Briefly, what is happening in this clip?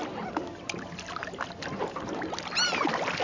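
Seabirds calling overhead.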